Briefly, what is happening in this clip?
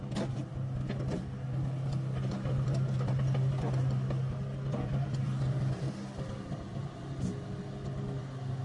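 Hitachi ZX70 7-ton excavator's diesel engine running steadily under hydraulic load as the boom and bucket are worked.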